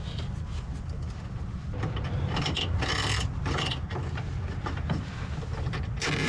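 A plastic zip tie and headlight wiring being handled and fed around parts: several short plastic scrapes and rustles, the loudest about three seconds in and again near the end, over a low steady rumble.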